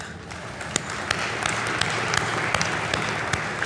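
Brief light applause, with one person's hand claps standing out sharply at a steady pace of just under three a second, starting about a second in.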